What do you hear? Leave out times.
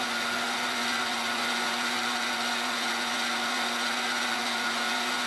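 Magnetic drill running, its motor whining steadily as an annular cutter bores through steel; the pitch sags briefly now and then as the cutter bites.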